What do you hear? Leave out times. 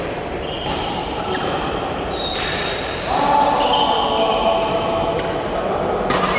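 Badminton rackets smacking shuttlecocks in rallies on several courts, sharp irregular hits echoing in a large sports hall, with short squeaks of shoes on the court floor and players' voices in the background.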